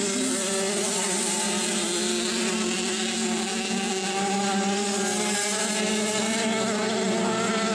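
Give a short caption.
Several 50cc classic two-stroke grasstrack motorcycles racing together, their engines buzzing at high revs with pitches that waver up and down as they ride.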